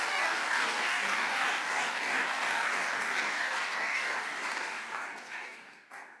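Audience applauding steadily, then dying away about five and a half seconds in.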